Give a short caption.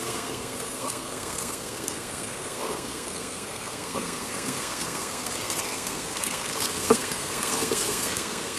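Shallow woodland stream trickling steadily, with a few short clicks.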